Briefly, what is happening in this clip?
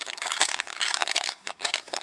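Paper and cardboard packaging being handled.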